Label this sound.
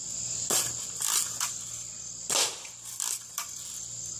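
BB gun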